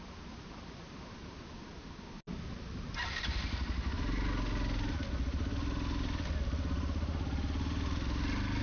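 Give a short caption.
Motorcycle engine running as the bike is ridden, with wind noise on the microphone.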